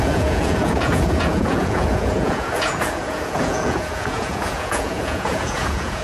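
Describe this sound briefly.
White Pass & Yukon Route narrow-gauge passenger train running along the track, heard from aboard a car: a steady rumble of wheels on rail with repeated clickety-clack over the rail joints.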